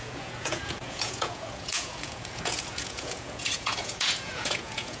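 Lumps of charcoal dropped into a clay charcoal stove: a run of sharp, irregular clinks and knocks, the loudest about four seconds in.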